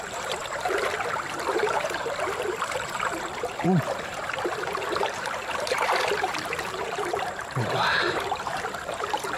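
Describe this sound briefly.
Shallow river running steadily, with a few short, louder splashes of water spread through the stretch.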